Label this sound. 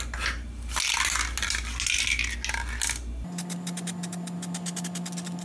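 hair dryer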